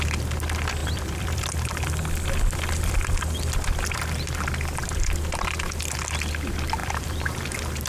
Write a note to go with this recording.
Ducks on the banks of Bedřichov Dam. Sunny warm summer afternoon.